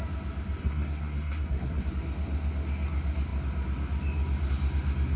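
Diesel locomotive engine of a GM class locomotive running with a steady, low rhythmic throb as the locomotive pulls into the station.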